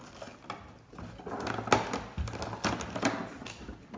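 Irregular light clicks and taps of objects being handled on a wooden table: snacks taken from a plate and cardboard packaging moved. The clicks are thickest in the middle of the stretch.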